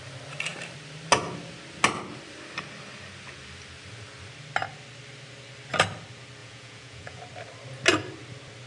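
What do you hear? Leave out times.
Heavy metal torque converter and gearbox parts being handled and set in place: a series of sharp, irregular metal clinks and knocks.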